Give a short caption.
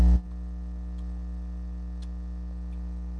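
Steady electrical mains hum with overtones.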